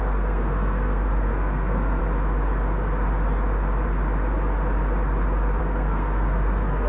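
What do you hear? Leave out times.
Steady cabin noise of an Airbus A321neo airliner in flight.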